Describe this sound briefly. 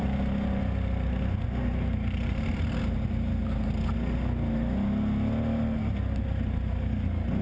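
ATV engine running hard on board the machine, its pitch rising and falling as the throttle opens and closes, with occasional knocks and clatter from the machine going over bumps.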